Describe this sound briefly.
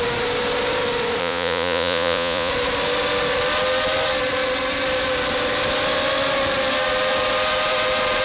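Motors and propellers of an MXP230 FPV quadcopter, heard from its onboard camera: a steady whine whose pitch rises and falls gently with the throttle.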